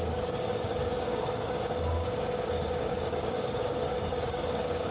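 Steady low hum of an idling engine with a faint constant whine, the low end pulsing unevenly.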